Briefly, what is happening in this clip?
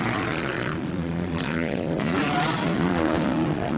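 Motocross dirt bike engines revving hard as bikes race past, the pitch climbing and dropping again and again through the gear changes.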